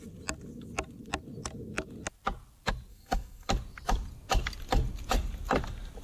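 Small hatchet chopping into a wooden log: a steady run of sharp knocks, about two or three a second, quieter at first and louder from about two seconds in.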